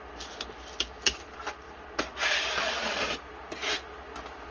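Small light taps and clicks as model pieces are handled on a cutting mat. About halfway through comes a second of rubbing, as something is slid across the mat, and a shorter scrape follows about a second later.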